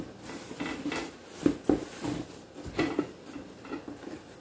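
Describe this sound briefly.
Cardboard packaging of a boxed electric grill being opened and handled: flaps and a cardboard insert rustling and scraping.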